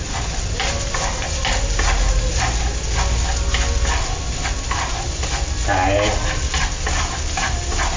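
Chopsticks stirring and tossing egg fried rice in a frying pan: irregular scraping and tapping on the pan over a light sizzle. A short voice-like call cuts in about six seconds in.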